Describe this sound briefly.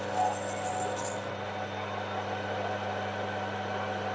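Metal lathe taking roughing cuts on a steel bar: a steady hum and whine from the running machine.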